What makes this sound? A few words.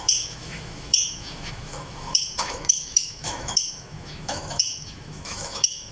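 lovebird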